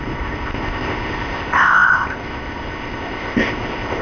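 Telephone-line hiss of a recorded 911 call, broken about two seconds in by one sudden loud burst of noise lasting about half a second, with a short faint sound near the end.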